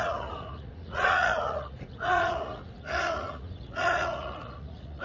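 A death whistle blown in six short screeching blasts about a second apart, each starting loud and fading, some sliding slightly down in pitch.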